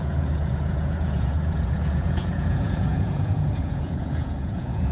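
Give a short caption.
Two EMD SW1200 switcher locomotives' 12-cylinder 567 two-stroke diesels running steadily while pulling a long cut of freight cars, growing louder as the units pass close by, with the engine note shifting a few times.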